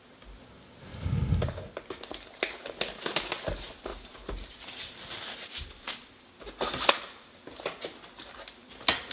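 Cardboard trading-card boxes being handled: a dull thump about one and a half seconds in, then scattered scraping, tapping and crinkling as the lid of a Panini Prizm hobby box is lifted and the foil packs inside are handled.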